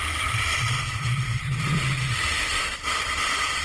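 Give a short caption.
Wind rushing over a pole-mounted GoPro's microphone while a snowboard slides and carves on packed snow, with a low rumble that swells and fades through the turns.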